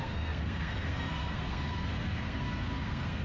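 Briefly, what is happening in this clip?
Airbus A320neo's twin turbofan engines spooling up to takeoff thrust.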